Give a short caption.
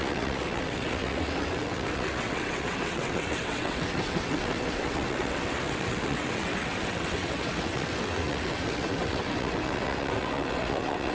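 Freight cars of a passing manifest train rolling by at close range: a loud, steady rumble and clatter of steel wheels on the rails.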